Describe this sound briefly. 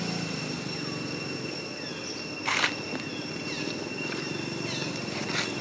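A steady, high-pitched insect drone held on two pitches.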